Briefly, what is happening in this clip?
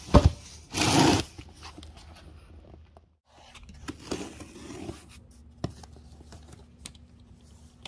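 A utility knife slicing packing tape on a cardboard box.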